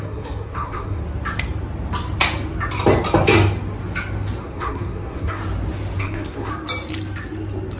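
A spoon knocking and scraping against a glass mixing bowl as thick masala paste is added to boiled raw banana slices: a few scattered clinks and soft knocks, loudest about three seconds in, with stirring starting near the end.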